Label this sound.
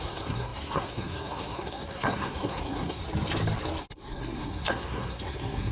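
water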